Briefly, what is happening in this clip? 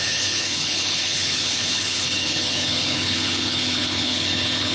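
4-axis CNC router's spindle running with a steady high-pitched whine as it drills holes into a curved plywood panel.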